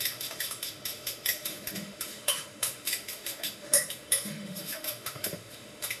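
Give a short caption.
Metal utensil beating eggs in a glass bowl.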